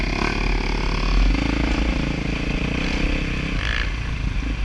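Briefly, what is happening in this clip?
Dirt bike engine running and revving up and down as it rides a rough trail, heard from on the bike.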